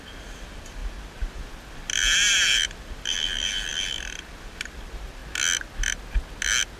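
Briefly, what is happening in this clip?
Fly reel's click check rattling in short spurts as line moves on and off the spool.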